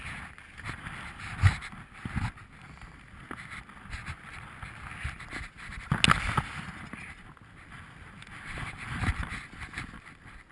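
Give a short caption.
Skis swishing through deep powder snow in uneven surges while brushing past tree branches.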